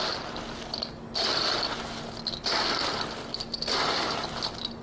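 Popcorn coated in melted white chocolate being stirred in a large stainless steel bowl: four long rustling, scraping sweeps of about a second each, with a faint steady hum underneath.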